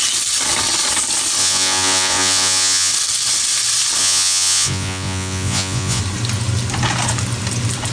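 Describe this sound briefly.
Bacon chunks sizzling faintly in a skillet as a silicone spatula stirs them.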